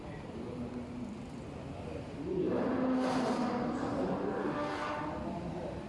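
A man's voice chanting a long, drawn-out prayer phrase. It starts about two and a half seconds in and lasts about three seconds.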